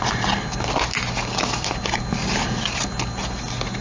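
Paper banknotes and envelopes being handled, giving faint rustling with scattered light clicks and taps.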